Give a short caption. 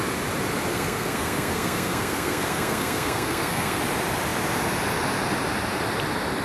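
Steady rushing roar of the Trümmelbach waterfall, even and unbroken.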